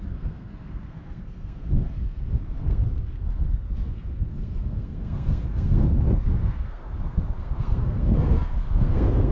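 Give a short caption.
Wind buffeting the microphone, a gusting low rumble that rises and falls.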